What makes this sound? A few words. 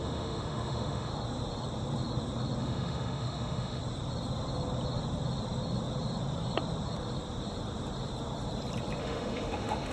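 pouring coffee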